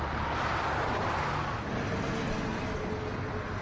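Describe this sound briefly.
Passing cars' tyres hissing on a wet, slushy street.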